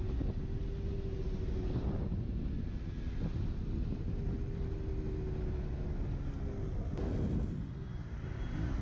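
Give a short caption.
A small scooter engine running on the move, its pitch rising and falling, under heavy wind buffeting on the microphone.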